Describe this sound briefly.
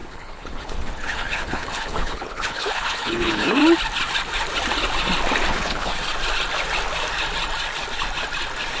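Small waves lapping and trickling against a rocky sea shore, an uneven, splashy water noise that rises and falls.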